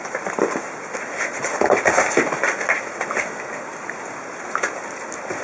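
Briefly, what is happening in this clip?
Five-week-old puppies tussling on newspaper.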